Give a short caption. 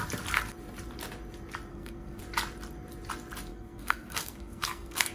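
Spaghetti in egg sauce being stirred and tossed in a nonstick frying pan with a wooden spoon.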